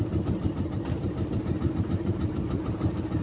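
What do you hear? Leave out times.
Small fishing boat's engine running with a steady, fast chugging beat as the boat comes in through shallow water.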